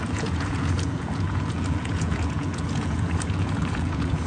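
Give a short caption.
Chicken and vegetable curry soup simmering in a pan: a steady bubbling over a constant low hum.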